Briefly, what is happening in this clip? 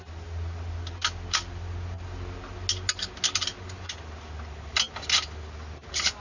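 Marlin 1894 lever-action rifle (.44 Magnum) being function-checked after reassembly: the lever and hammer worked by hand, giving sharp metallic clicks and clacks in short groups.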